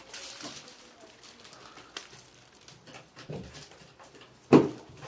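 Cats' paws scrabbling and skittering across cardboard laid on the floor during rough play, with scattered light taps and clicks. Near the end comes one loud thump.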